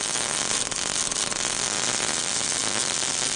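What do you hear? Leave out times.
MIG welding arc crackling and hissing steadily, with scattered faint pops.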